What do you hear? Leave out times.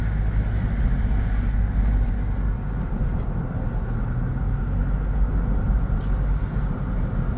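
Car driving along a road: a steady engine hum under a continuous rumble of road and tyre noise.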